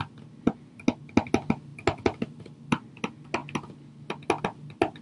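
Stylus tapping and clicking on a tablet screen during handwriting: a fast, irregular run of faint, sharp clicks, several a second.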